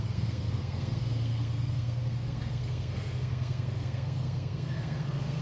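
Colas Rail Freight diesel locomotive running under power as it hauls a train of bulk tank wagons, a loud steady low engine drone that rises slightly in pitch near the end.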